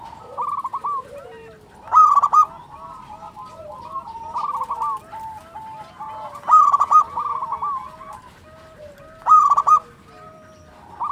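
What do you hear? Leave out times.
Zebra dove (perkutut) singing.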